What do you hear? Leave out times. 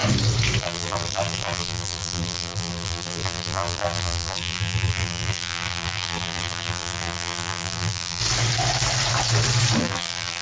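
Green chillies and curry leaves sizzling in hot oil in a kadai.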